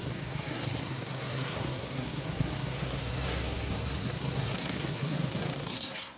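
Small motorcycle engine running at a steady road speed, with rushing air and road noise. It cuts off about six seconds in, followed by a few sharp knocks.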